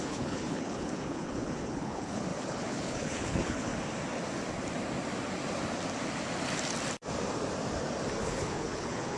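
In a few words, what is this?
ocean surf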